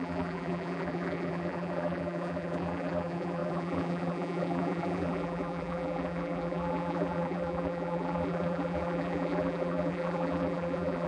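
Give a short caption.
Fendt 820 Vario tractor's six-cylinder diesel engine heard from inside the cab, idling steadily.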